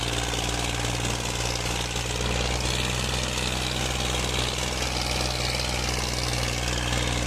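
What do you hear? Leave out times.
Massey Ferguson 240's three-cylinder diesel engine running steadily under heavy load while dragging a disc harrow through the soil.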